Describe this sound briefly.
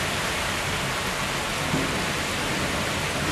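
Heavy cloudburst rain pouring down in a steady hiss, with low thunder rumbling on and off beneath it.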